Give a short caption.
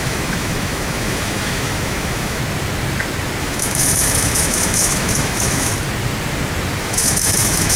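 A Wade & Butcher straight razor with a heavy hollow grind scraping through lathered stubble.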